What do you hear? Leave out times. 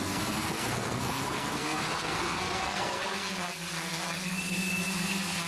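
Sky Hero Spyder6 hexacopter's electric motors and propellers spinning up for takeoff, heard from the camera on board the drone.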